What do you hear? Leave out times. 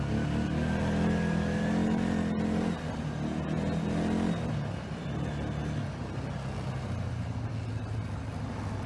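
ATV engine running while being ridden, revving up and easing off several times as the rider works the throttle.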